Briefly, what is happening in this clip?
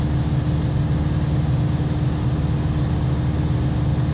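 Aircraft engine droning steadily during flight: a constant low hum with a steady tone above it, unchanging in pitch and level.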